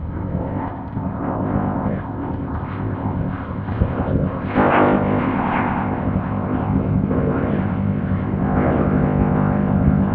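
Boeing 737 jet engines on the landing rollout: a loud rushing roar that builds, surging about halfway through and swelling again near the end.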